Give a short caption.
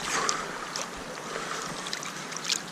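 River water sloshing around a landing net as a brown trout is brought in, with several short sharp splashes.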